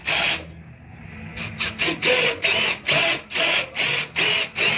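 DeWalt 20V cordless drill driving screws into a mortise lock's faceplate, the motor run in short repeated bursts. Three bursts come first, then a brief lull about half a second in, then steady bursts about two or three a second.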